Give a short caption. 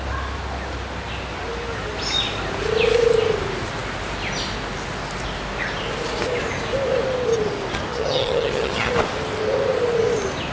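Forest birds calling: a low cooing call repeated in a long series of short rising-and-falling notes.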